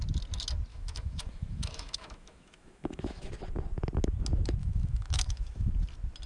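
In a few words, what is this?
zipline trolley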